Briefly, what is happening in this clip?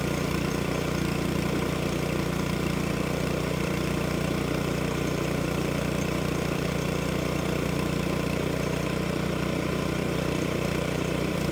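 Small gasoline engine of a portable circular-blade sawmill running steadily at constant speed, a loud even hum with no change in pitch or level.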